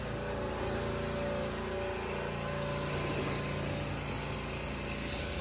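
Pressure washer's small engine running steadily, with the hiss of the spray. A short voice-like cry rises over it near the end.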